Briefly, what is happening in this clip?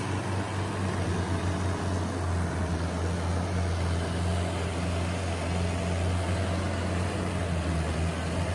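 Diesel tractor engine running steadily at an even pitch.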